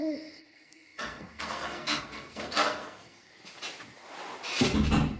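An owl hoots once. Then comes an irregular series of knocks and clunks like doors and drawers being handled, with a louder, deeper thud about four and a half seconds in.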